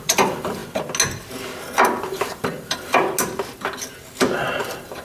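Wrench turning the adjusting nut on an air-brake slack adjuster, giving irregular sharp metallic clicks as the brake shoes are taken up.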